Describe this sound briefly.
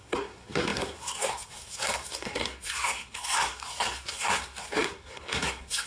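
A person biting and chewing ice cubes.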